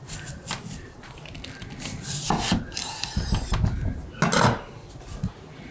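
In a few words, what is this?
chopping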